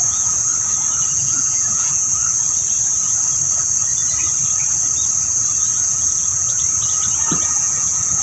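Insects keeping up a steady, high-pitched drone, with scattered short bird chirps over it.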